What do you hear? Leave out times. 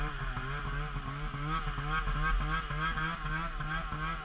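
Two-stroke 800 snowmobile engine running under the rider.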